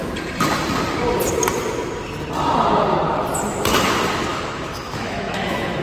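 Badminton rally: sharp racket strikes on the shuttlecock, the loudest about three and a half seconds in, with short high shoe squeaks on the court floor between them.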